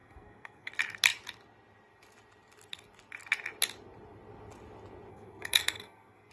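Hard plastic stacking rings clicking and clattering against the acrylic pegs and base of a ring-stacking toy as a little corella handles them with its beak. The clicks come in three short flurries, about two seconds apart.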